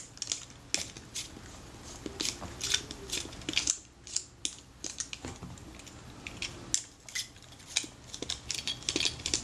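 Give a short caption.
Irregular light metallic clicks, ticks and scraping as the conical front retainer of a Schneider Xenon 50mm f/1.9 lens is unscrewed by hand with a friction tool, metal parts shifting against each other.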